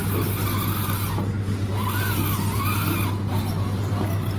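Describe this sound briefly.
A radio-controlled rock crawler's electric motor and geared drivetrain whining as it climbs rocks and ramps, the whine rising and falling with the throttle.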